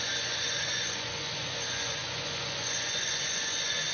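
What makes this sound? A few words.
power tool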